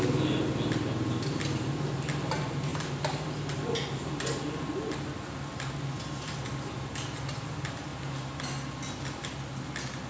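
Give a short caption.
Serving utensils and plates clinking now and then as people dish up food from trays, over a steady low hum.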